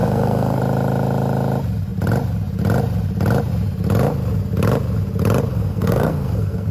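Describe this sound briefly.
Honda Magna 250 (MC29) V-twin running through an aftermarket muffler, just after starting.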